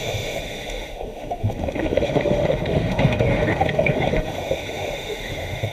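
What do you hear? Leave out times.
Scuba diver breathing through a regulator underwater.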